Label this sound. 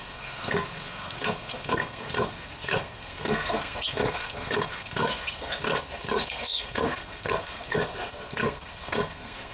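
pig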